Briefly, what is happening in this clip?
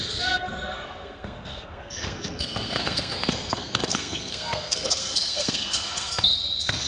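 A basketball being dribbled on a hardwood gym floor, repeated bounces echoing in a large hall, under indistinct voices of players and onlookers.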